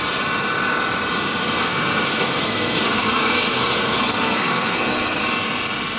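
Steel bar being ground against a spinning abrasive wheel: a steady, high grinding hiss with a whine running through it, fading away near the end.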